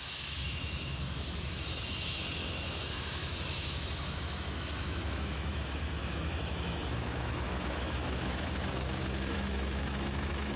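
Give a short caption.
Light aircraft engine noise at an airfield: a Cessna 172 coming in to land at low power.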